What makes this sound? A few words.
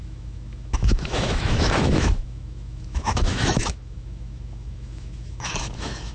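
handling noise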